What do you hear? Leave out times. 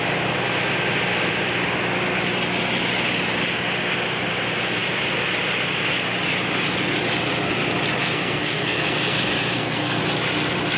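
Claas Dominator 108 combine harvester running steadily while harvesting maize with its 6-row corn header: a continuous drone of engine and threshing machinery, heard from inside the cab.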